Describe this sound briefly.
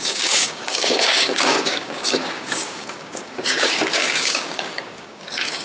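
Tissue-foil origami paper rustling and crinkling in uneven bursts as it is folded and creased by hand.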